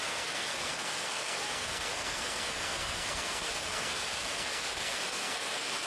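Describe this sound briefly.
Dolgoch Falls waterfall and the rocky stream below it rushing steadily: a dense, even hiss of falling water.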